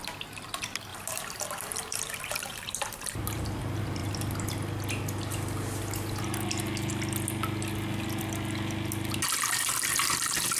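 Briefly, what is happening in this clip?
Small tabletop fountains.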